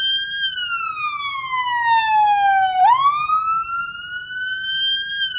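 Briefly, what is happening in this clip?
Ambulance siren wailing.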